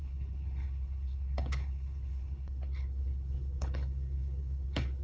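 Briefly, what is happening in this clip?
About ten sharp, irregular clicks and taps from fingers pressing the side power button of a Qolsys IQ4 security panel and tapping a tablet's touchscreen, over a steady low hum.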